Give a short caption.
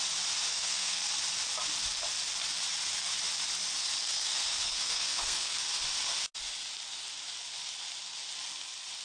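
Chicken seekh kebabs sizzling in oil on an electric griddle: a steady frying hiss, with a few faint clicks of metal tongs turning them.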